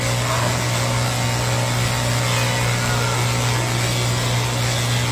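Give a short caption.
Cordless electric pet clippers running steadily with a low hum while shaving matted fur off a cat, with a few short higher sounds over the hum.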